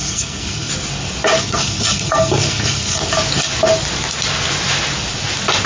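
Cumin and fennel seeds sizzling in hot oil in a nonstick pan. From about one and a half seconds in, a wooden spatula scrapes and knocks against the pan in a string of sharp strokes as the seeds are stirred.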